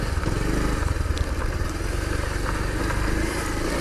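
Motorcycle engine running steadily, heard up close from the bike as it is ridden slowly over a rough dirt track.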